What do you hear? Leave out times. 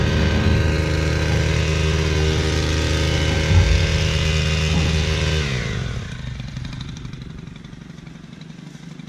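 Stihl hedge trimmer's small engine running at high throttle while cutting hedge.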